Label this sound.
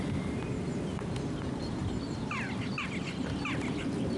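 bird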